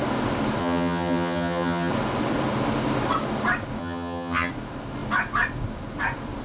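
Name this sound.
dog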